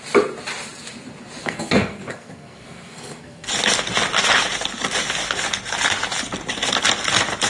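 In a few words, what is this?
rummaging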